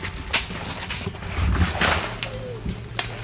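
Irregular clicks and light knocks, with a low rumble about halfway through: handling noise from fishing gear and clothing as a crappie is landed.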